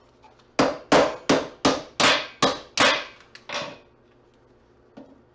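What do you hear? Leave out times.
Hammer blows on a scrapped computer part.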